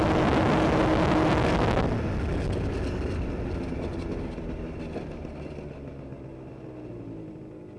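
Two-stroke engine of an Aprilia SR 125 scooter with a Malossi 172 cc kit, running steadily while riding. About one and a half seconds in, the sound suddenly turns duller and then gradually fades away.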